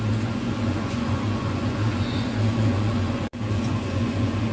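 Steady low machine hum that does not change; it cuts out completely for an instant about three and a half seconds in.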